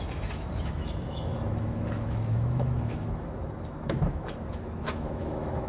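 Clicks and one sharp clunk from a Lexus GX470's driver's door, the clunk about four seconds in and the loudest sound, over a steady low hum.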